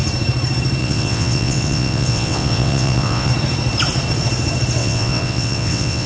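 A steady low mechanical hum, like an engine idling, with two thin, steady high-pitched tones above it.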